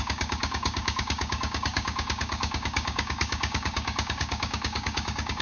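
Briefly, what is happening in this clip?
Single-cylinder diesel engine of a công nông farm truck chugging with a rapid, even beat under load as the sand-laden truck climbs a steep, muddy slope.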